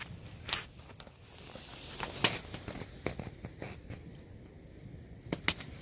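Open wood campfire crackling, with irregular sharp pops from the burning wood; the loudest pop comes about a third of the way in.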